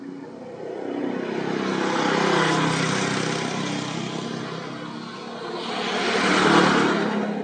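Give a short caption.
Motor vehicles passing by.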